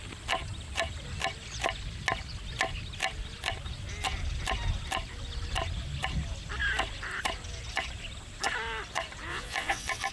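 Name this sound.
tapping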